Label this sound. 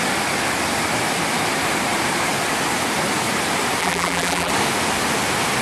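waterfall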